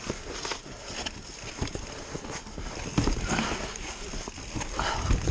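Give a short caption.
Mountain bike descending rough dirt singletrack: tyres rolling over dirt and rocks, and the bike rattling and knocking over bumps, with wind buffeting the microphone.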